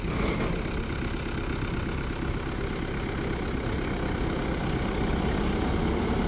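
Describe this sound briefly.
Fiat tractor's diesel engine running steadily, driving a belt-driven crop thresher, the two machines blending into one dense, continuous mechanical din.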